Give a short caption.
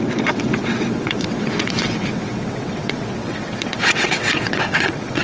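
Phone being handled: scattered small clicks, taps and rubbing against the microphone.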